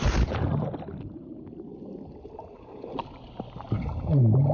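Splash as the camera goes under, then the muffled rumble and gurgle of seawater around a submerged action camera, louder near the end.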